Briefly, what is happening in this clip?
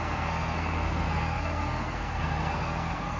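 John Deere 4955 tractor's six-cylinder diesel engine running steadily.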